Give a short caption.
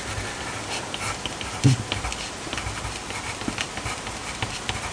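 Pencil writing on paper: faint, irregular scratching and ticking of the lead as words are written by hand.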